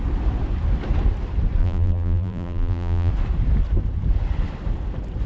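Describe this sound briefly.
Wind buffeting the microphone over the wash of sea waves around a small boat: a heavy, steady low rumble with rough, unpitched water noise that swells and eases.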